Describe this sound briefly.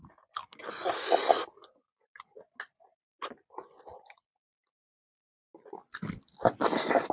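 A person eating by hand: close, wet chewing and lip-smacking in short clicks.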